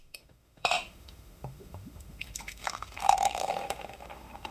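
A beer bottle's cap is levered off with a bottle opener: a sharp click, then a short hiss just under a second in. From about two and a half seconds in, beer is poured from the bottle into a glass mug, splashing and filling as it foams.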